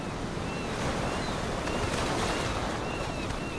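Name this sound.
ocean surf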